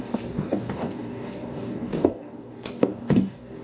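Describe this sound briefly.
Scattered knocks, clicks and clatter of things being handled around a kitchen sink and its cupboard, over a steady hum.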